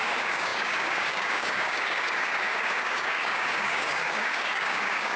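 An audience applauding: many hands clapping in a steady, dense, even round.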